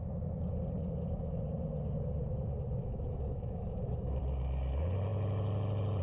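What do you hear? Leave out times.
Camaro SS V8 fitted with a Texas Speed stage 1 VVT camshaft, running on the road.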